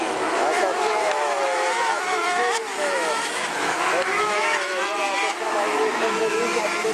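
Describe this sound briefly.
Several single-seat racing buggy engines revving hard, their pitch rising and falling continuously as the buggies accelerate and brake around a dirt track.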